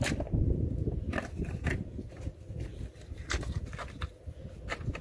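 Batteries being fitted into a GPS tracker's plastic case, giving a handful of sharp clicks, over wind rumbling on the microphone.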